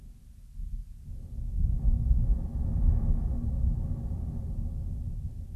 Luttons, UK - fires out ... mics in ...
fires out ... mics in ... lavalier mics in the stove and the sound of the draught up the chimney ...
12 March, 05:00